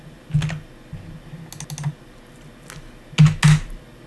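Computer keyboard typing: a few light, scattered keystrokes, then two louder key strikes close together near the end.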